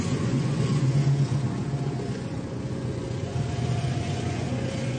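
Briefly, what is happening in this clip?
Diesel-hauled passenger train passing a level crossing.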